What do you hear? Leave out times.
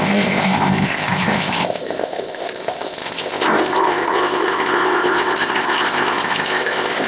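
Coolant-and-water flush draining from the cooling system of a 2002 Saturn SL2 into a plastic jug, the third drain of a coolant flush.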